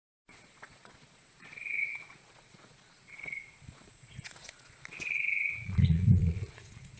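Marsh ambience: a steady high-pitched drone with three short animal calls spaced about a second and a half apart, then low rumbling thumps near the end.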